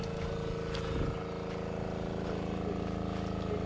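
Small engine-driven water pump running steadily, draining the stream.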